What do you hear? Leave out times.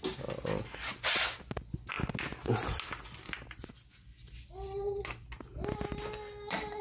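Steel exhaust pipe bends and tubes clinking and knocking against each other with a high metallic ring as they are picked up and handled.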